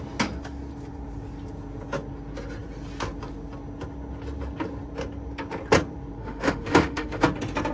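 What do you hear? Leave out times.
A steady machine hum, with many scattered sharp clicks and knocks over it.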